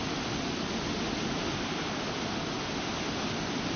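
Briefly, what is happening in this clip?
Floodwater spilling over a hydroelectric dam: a loud, steady rush of water.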